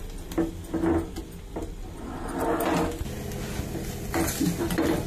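A spoon stirring thick chutney in a stainless steel pan: soft scrapes and clinks against the pan, the loudest a longer scrape about three seconds in, with a couple of sharper knocks near the end.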